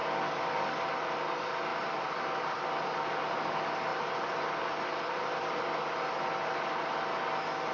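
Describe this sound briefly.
Plastic film agglomerator running steadily, its motor and rotor churning waste plastic, with a constant hum and an even rushing noise.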